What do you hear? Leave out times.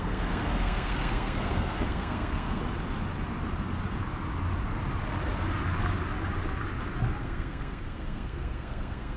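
City street traffic: a steady rumble of car engines and tyres, with several vehicles passing close by that swell and fade.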